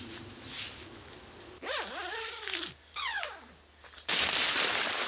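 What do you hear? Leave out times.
Tent door zip being pulled open, with the nylon fabric rustling.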